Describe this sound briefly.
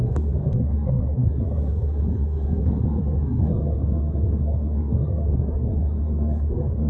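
A steady low rumble with a few faint clicks.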